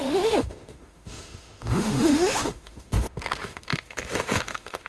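Zipper of a quilted ice-fishing tent's door being unzipped in two long pulls, each a scraping whizz that slides up in pitch. From about three seconds in comes a run of short, sharp crunches in snow.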